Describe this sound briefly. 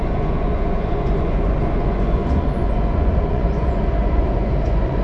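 Cabin noise of a Singapore MRT train running through a tunnel, heard from inside the car: a steady rumble of wheels and running gear with a faint whine, plus a few light rattles.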